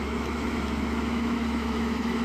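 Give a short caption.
JCB NXT 205 tracked excavator's diesel engine running steadily under load while it digs, its pitch shifting a little as it works.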